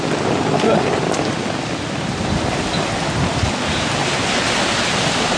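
Two hard-shell suitcases rolling over wet asphalt, making a steady hiss and rumble with a few faint voices early on.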